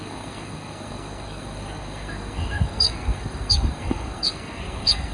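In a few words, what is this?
bird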